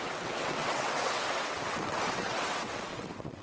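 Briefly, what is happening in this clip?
Wind buffeting the microphone and the sea rushing along the hull of a sailing yacht under sail in a fresh breeze of about 18 knots.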